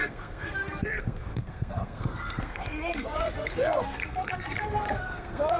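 Players and spectators shouting short calls across an outdoor football pitch during an attack on goal. Two sharp thuds of the ball come about half a second in and half a second later.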